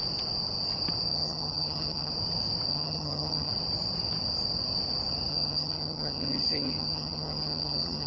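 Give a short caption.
A chorus of night insects, crickets or cicadas: one steady high-pitched drone with a faster pulsing trill above it, and a few faint clicks.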